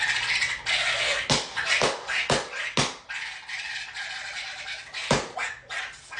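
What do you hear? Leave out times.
A raspy, garbled Donald Duck–style voice squawking, broken by an irregular string of sharp smacks.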